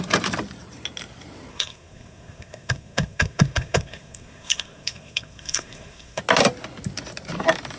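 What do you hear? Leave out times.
Irregular plastic clicks and taps as small ink cube pads are handled and dabbed onto clear stamps held in a stamping platform.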